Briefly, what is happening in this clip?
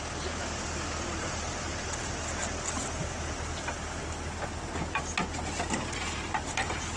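Steady outdoor background noise.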